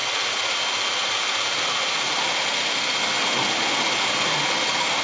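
Hitachi 18-volt cordless drill running at high speed with a quarter-inch drill saw bit cutting sideways through quarter-inch lauan plywood: a steady motor whine over the rasp of the bit in the wood. It cuts off suddenly near the end.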